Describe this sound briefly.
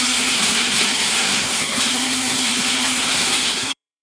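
Heavy truck's diesel engine idling steadily, a low even hum.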